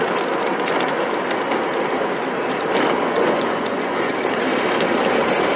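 Ford Ranger pickup with a swapped-in 2.5-litre four-cylinder, heard from inside the cab while cruising slowly at light throttle and low revs: a steady engine and road hum. A couple of brief knocks come through, one at the start and one about halfway.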